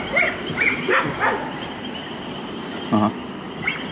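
Night chorus of crickets and other insects, a steady high-pitched trill, with several short chirping calls in the first second and a half and a brief low sound about three seconds in.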